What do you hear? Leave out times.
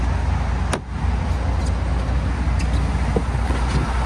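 MAN TGX 18.510 truck's diesel engine running with a steady low drone.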